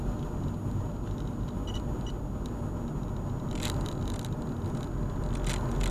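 Steady low road and engine rumble of a moving car, heard inside the cabin, with a faint steady high whine and a few sharp clicks about three and a half and five and a half seconds in.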